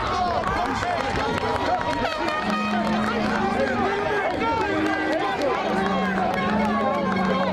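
Many voices talking and shouting over one another: football players and coaches crowded together in a sideline huddle. A low, steady held tone sounds on and off through the second half.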